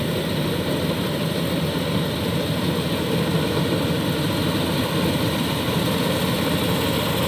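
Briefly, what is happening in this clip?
Kubota DC-105X combine harvester running as it cuts rice, its diesel engine and threshing machinery making a steady drone that grows gradually louder as the machine comes closer.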